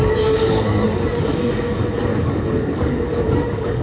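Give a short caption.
Tokyo Metro 16000 series electric train rolling slowly through depot trackwork, with a steady rumble and a continuous wheel squeal.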